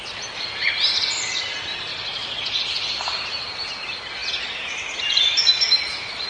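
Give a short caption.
Many small birds chirping and twittering in overlapping short calls, with a steady thin high tone underneath.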